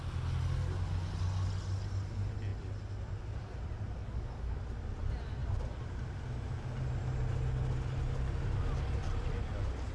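Engine drone and road noise of a moving vehicle, heard from on board, with traffic around it. The low engine hum swells twice, near the start and again near the end.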